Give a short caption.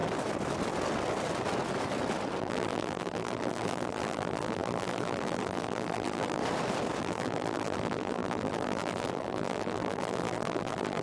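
Steam-hauled train running through a tunnel: a steady, loud roar of the train echoing off the tunnel walls, heard from an open carriage window with wind buffeting the microphone.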